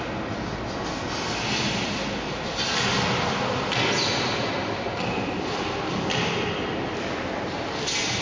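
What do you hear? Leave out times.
A dancer's body, gloves and shoes scraping and thumping on the floor.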